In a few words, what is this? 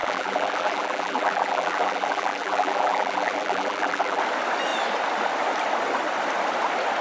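stream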